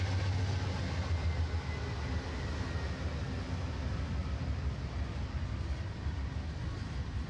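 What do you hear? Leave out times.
Norfolk Southern diesel locomotives hauling a freight train pass close by, their engines giving a deep steady rumble.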